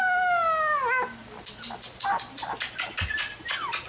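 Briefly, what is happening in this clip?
Sixteen-day-old collie puppies whining and yipping.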